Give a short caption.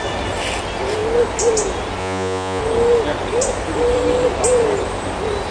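Pigeon cooing.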